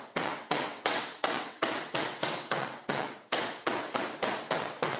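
Mallet tapping on a thick fiberglass mold at a steady pace of about three strikes a second, each strike sharp with a short ringing decay. The tapping is meant to pop the molded fuselage loose from the mold.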